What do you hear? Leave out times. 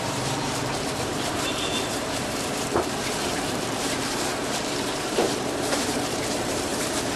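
Fried rice sizzling and hissing steadily in a wok over a gas burner, with a few sharp clinks of metal.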